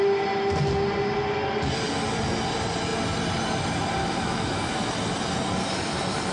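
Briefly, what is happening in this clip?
Live arena rock concert heard through a phone microphone.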